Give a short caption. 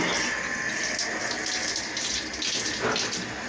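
Handheld shower head running, water spraying and splattering onto a tiled shower floor.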